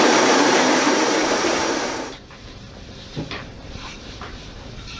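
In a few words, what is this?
bandsaw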